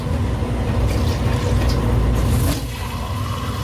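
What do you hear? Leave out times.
Water being poured into a pot of sautéed meat to make the soup broth, over a steady low rumble.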